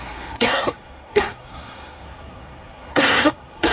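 A woman coughing: one cough about half a second in, a shorter one half a second later, and a longer, harsher one near the end. A sick person's cough, from an illness with body aches and a blocked throat that she suspects may be COVID.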